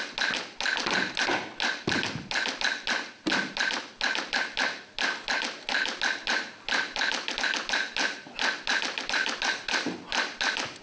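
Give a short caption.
Salsa percussion rhythm.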